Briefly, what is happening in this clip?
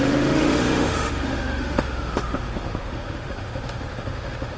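Ducati Monster 821's L-twin engine, fitted with an SC-Project exhaust, accelerating hard from a standstill.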